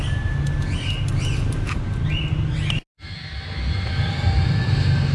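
A metal spoon scraping and clinking against a wire mesh strainer of cooked boba pearls, over the steady low rumble of a lit gas stove burner. About halfway there is a brief cut to silence, then the rumble goes on.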